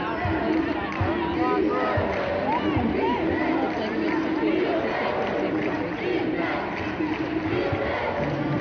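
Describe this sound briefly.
Arena basketball game heard from courtside: steady crowd chatter with a ball bouncing on the hardwood and sneakers squeaking.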